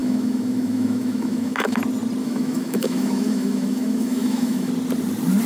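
Two sharp plastic clicks close together about one and a half seconds in, then a fainter one a second later, as wiring-harness connectors are handled and snapped together under a car's dashboard, over a steady low hum.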